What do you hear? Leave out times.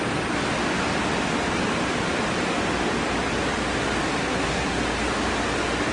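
Tunnel car wash running, with a steady, loud rush of water spraying over a car.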